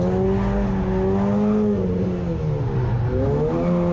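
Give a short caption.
Opel Astra GSi's four-cylinder petrol engine heard from inside the stripped, roll-caged cabin, revving up and down as the car is driven hard around a tight course.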